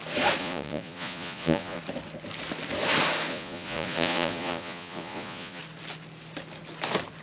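Plastic wrapping crinkling and fabric rustling as a padded dog seat is pulled out of its carrying case by hand, with a few short handling clicks; the longest rustle comes about three seconds in.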